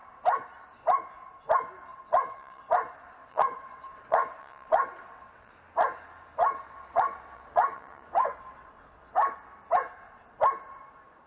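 A dog barking over and over, about one and a half barks a second. It pauses briefly twice, then stops for about two seconds before two more barks near the end.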